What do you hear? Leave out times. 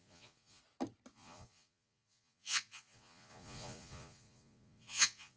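Cotton fabric rustling as it is handled, with scattered short snips and clicks from small scissors trimming it.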